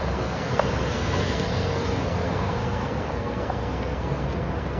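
Steady city street traffic noise: a low rumble of passing cars and buses, with a faint held tone for a second or two near the middle.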